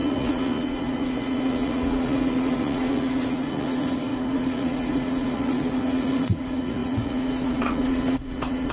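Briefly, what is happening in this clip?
A steady low hum runs throughout.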